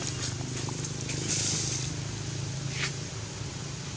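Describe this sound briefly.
A steady low engine-like rumble.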